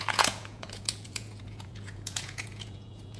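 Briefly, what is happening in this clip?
Thin plastic packaging crinkling and tearing as a chocolate egg's plastic capsule is opened and a small plastic toy car is unwrapped.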